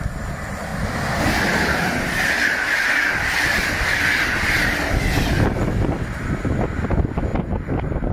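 PKP Intercity passenger train passing close at speed: a loud rush of wheels on rail with a high whine through the middle, then a rapid clatter of wheels over the rail as the coaches run by.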